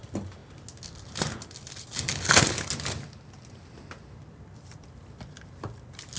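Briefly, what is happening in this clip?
Foil wrappers of Bowman Chrome baseball card packs being torn open and crinkled by hand, in two spells.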